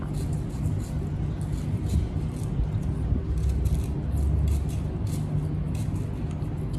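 Kitchen knife slicing into a peeled fruit: small, irregular crisp clicks and cuts, over a low steady hum.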